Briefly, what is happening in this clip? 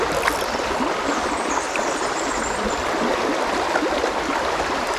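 River water running steadily, an even babble of flowing current.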